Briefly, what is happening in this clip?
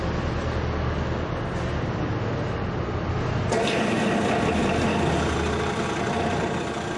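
Robot Coupe Blixer 60 chopper/mixer running below high speed, its twin bottom blades chopping heads of lettuce in the stainless steel bowl: a steady motor hum with churning.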